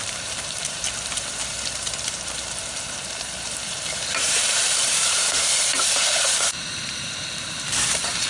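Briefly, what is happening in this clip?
Onion, tomato and spice masala frying in oil in an aluminium pot: a steady sizzle with scattered clicks of a metal spoon against the pot.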